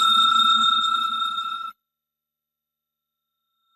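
The ringing tail of a bell-like notification ding, several bright pitches fading steadily and cut off suddenly about one and a half seconds in.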